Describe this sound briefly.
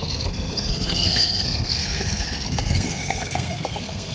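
Small stock electric motor and gearbox of a WPL D42 RC van whining as the van drives over asphalt.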